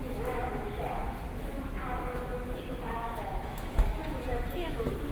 Songshan Airport Station, Taipei City - MRT stations
9 November, 12:31